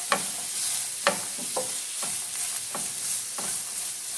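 Wooden spatula stirring chopped onion, cabbage, carrot and capsicum in a nonstick frying pan, knocking and scraping against the pan about seven times, over a steady sizzle of the vegetables frying.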